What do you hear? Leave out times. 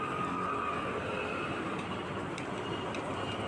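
Street traffic with a large vehicle running close by.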